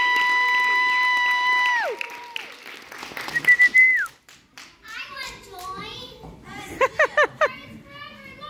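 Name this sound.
children's voices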